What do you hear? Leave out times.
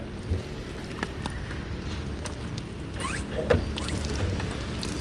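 Scattered metal clicks and knocks from a car trailer's tow-hitch coupling being handled.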